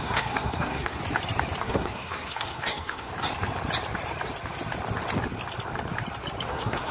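Hooves of a horse pulling a two-wheeled cart clip-clopping on a paved road, with the cart rolling along. A steady high-pitched tone comes in near the end.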